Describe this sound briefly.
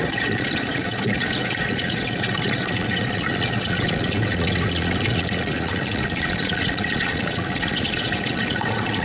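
Aquarium air bubbler and filter running: a steady stream of water bubbling, with many small pops.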